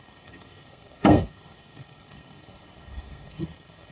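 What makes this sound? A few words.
knock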